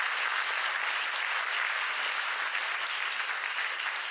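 Audience applauding: a steady, dense clapping throughout.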